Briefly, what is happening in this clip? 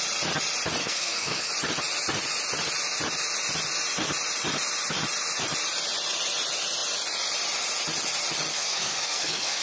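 Grinder fitted with an old tile-cutting disc, grinding the teeth of a bandsaw blade: a steady, loud hissing grind with a quick, regular pulsing.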